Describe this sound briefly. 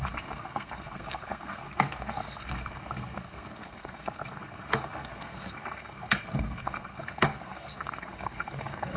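Broth bubbling at a rolling boil around a whole chicken in a stainless steel pot, a steady bubbling hiss.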